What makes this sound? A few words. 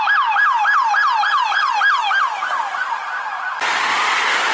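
police siren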